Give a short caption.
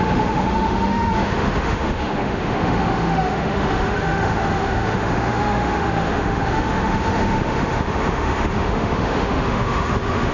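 Go-kart's motor running hard, its pitch climbing and dropping back again several times as the kart speeds up and slows.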